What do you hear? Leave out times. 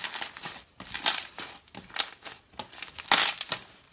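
Hands poking, folding and stretching a thick coffee-brown slime.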